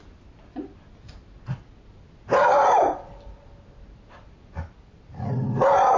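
A dog barking twice, about three seconds apart, each a short loud bark; the dog is afraid of a doll and barks out of fear of it.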